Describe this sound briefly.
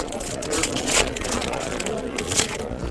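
Trading cards and a pack wrapper being handled by hand.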